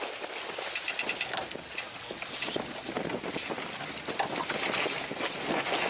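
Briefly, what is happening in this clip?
Wind buffeting the microphone over water rushing and splashing along the hull of a heeled sailboat under way, with scattered knocks and rattles from the boat and rigging.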